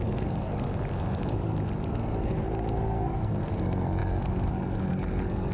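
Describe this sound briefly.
Motorcycle engine running steadily while riding on a wet road, with wind and rain noise on the microphone.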